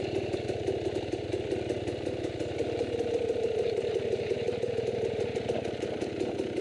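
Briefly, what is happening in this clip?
Dirt bike engine running under changing throttle on a steep, rutted downhill trail, the pitch rising and falling.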